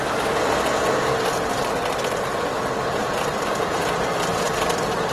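Steady engine and road noise heard inside a moving car's cabin.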